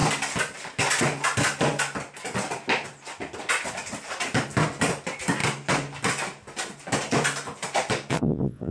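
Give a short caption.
A football being tapped, bounced and kicked on a concrete floor in a bare small room: many quick, irregular thumps and shoe scuffs.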